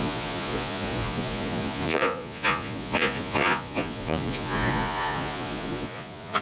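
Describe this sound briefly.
Wood fire crackling in a steel fire ring, with scattered sharp pops.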